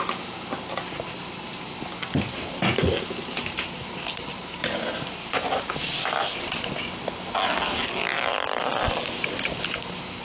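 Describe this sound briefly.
A ferret playing with ball toys on a hardwood floor: irregular rustling and scuffling, with a few sharp knocks.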